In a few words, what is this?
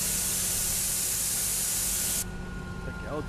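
water spray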